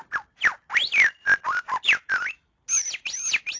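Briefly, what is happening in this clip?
Grey shrike-thrush singing at close range.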